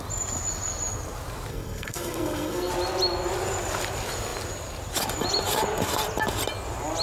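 Sharp metallic clicks and clinks of a stainless steel food canister being handled and its lid worked open, a quick cluster about four and a half to six and a half seconds in. A thin high whistling tone comes and goes behind it.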